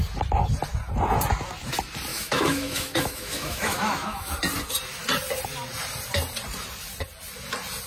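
Handling noise from a phone microphone as the phone is swung about and carried: scattered light clicks and knocks over a low rumble, busiest in the first second or so, then sparser.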